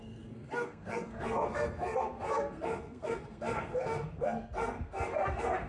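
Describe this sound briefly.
Several dogs barking and yipping rapidly over one another.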